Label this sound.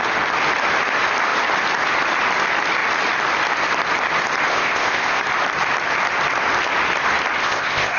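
applause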